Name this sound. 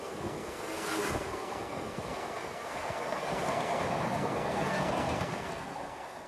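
freight train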